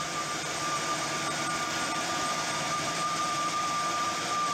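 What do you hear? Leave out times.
Matisa Universal Tamper 4.0 track tamping machine running as it moves slowly past, its engine noise topped by a steady high whine.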